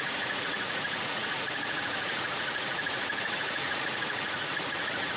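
A 2016 Chevy Sonic's 1.4-litre turbo Ecotec engine idling with the AC on, with a rapid, steady string of little high-pitched squeaks, like bird chirps, over the engine sound. The mechanic takes the squeak for something internal, not a belt pulley, and suspects a clogged PCV system in the valve cover.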